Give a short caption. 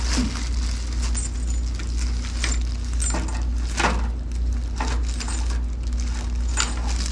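Loose bolts and washers clinking and jingling as they are picked up and handled: scattered light clinks over a steady low hum.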